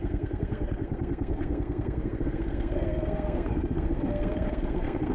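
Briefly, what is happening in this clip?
Suzuki DR200's single-cylinder four-stroke engine running steadily as the motorcycle is ridden along a trail.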